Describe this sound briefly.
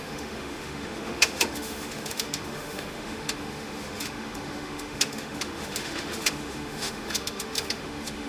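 Scattered sharp metallic clicks and clinks of hand tools and loose exhaust parts as the cast-iron exhaust manifold is worked free of the Y-pipe, over a steady low hum.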